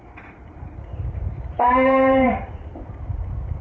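A man's voice holding one drawn-out syllable for under a second, about two seconds in, dropping slightly in pitch at its end, over a low background rumble.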